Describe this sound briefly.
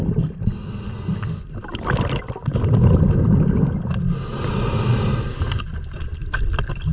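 Scuba diver breathing through a regulator underwater.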